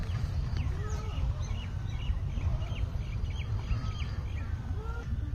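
Birds calling: a quick run of short high chirps, a few each second, through the middle, with a few lower calls, over a steady low rumble.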